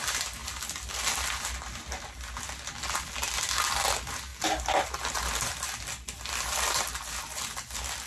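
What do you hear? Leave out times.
Plastic bag crinkling and rustling in the hands as it is opened and a smaller plastic bag of items is pulled out of it, with sharp crackles.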